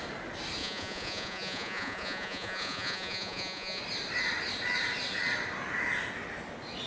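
Birds calling repeatedly with short squawking calls, clearest in the second half, over a steady background hiss of outdoor city ambience.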